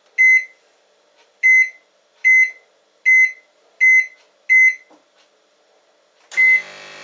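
Microwave oven keypad beeping six times as its buttons are pressed, then a seventh beep as it is started, and the oven begins running with a steady hum.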